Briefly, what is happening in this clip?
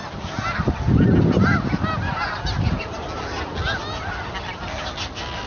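A large flock of snow geese calling constantly: many overlapping short, high honks and yelps from birds feeding together, over an uneven low rumble.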